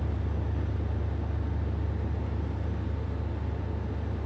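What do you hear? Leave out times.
Anchor-handling tug supply vessel's engines and propellers running with a loud, steady low drone.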